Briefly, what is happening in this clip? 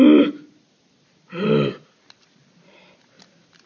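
A person making short wordless vocal noises close to the microphone.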